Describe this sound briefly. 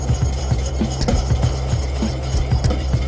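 Wire whisk beating a thin chocolate ganache in a stainless steel saucepan, the wires scraping and clicking against the metal bottom and sides without pause.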